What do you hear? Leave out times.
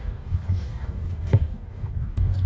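Hand tools clinking against metal air-line fittings as a check valve is taken off and the fittings are worked loose and refitted.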